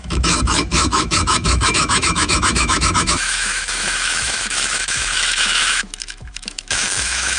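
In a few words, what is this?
metal file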